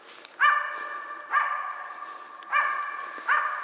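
Hunting laika barking, four barks roughly a second apart. The dog is baying at a capercaillie sitting in a tree.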